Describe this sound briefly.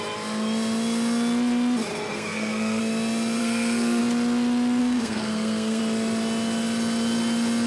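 Ferrari 488 GT Modificata's twin-turbo V8 at full throttle, pulling up through the gears from first with several quick upshifts, each a sudden drop in pitch before it climbs again.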